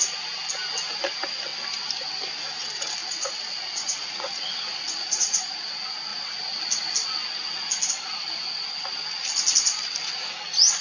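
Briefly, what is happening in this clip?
Insects calling.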